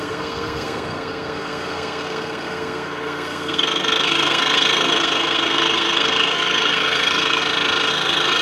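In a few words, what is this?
excavator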